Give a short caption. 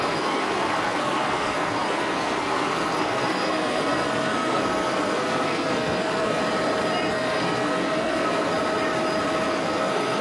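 Helicopter in flight heard from inside the cabin: a loud, steady rush of engine and rotor noise with a few faint, steady whining tones over it.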